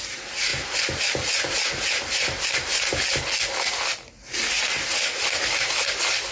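A whisk stirring dry fine semolina and sugar in a bowl: rhythmic scratchy swishes, about five strokes a second, with a brief pause about two-thirds through, stopping near the end.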